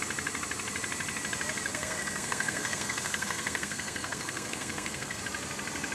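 Electric motors and propellers of a T380 quadcopter in flight, a steady whirring buzz with a fast, even flutter.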